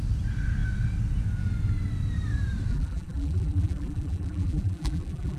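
Steady low rumble of wind buffeting the microphone, with a few faint falling whistles early on and two sharp clicks, one near the start and one near the end.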